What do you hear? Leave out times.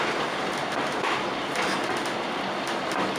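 Irregular light clicks and taps of fingers and chicken pieces against a ceramic bowl as chicken breast is dredged in seasoned flour, over a faint steady hiss.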